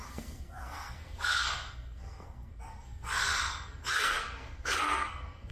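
A dog giving about four short, harsh, hoarse cries, the loudest two close together a little past the middle, over a steady low hum.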